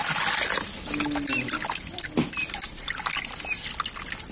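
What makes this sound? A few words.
chicken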